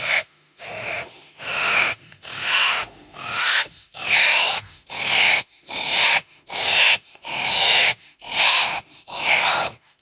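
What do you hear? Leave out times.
Honey badger vocalising.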